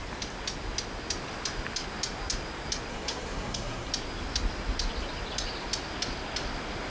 Sunny afternoon over the river Bug, fishing, birds, generally the sounds of nature and fat man trying to go through the mud...
Poland, 10 May 2018